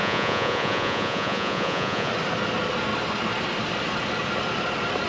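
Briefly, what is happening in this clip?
A steady engine hum with no changes in speed, under outdoor background noise.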